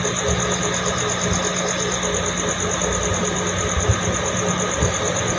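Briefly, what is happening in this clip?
Steady machine-like hum with a faint high-pitched whine.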